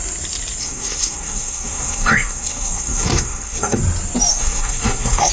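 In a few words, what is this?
dog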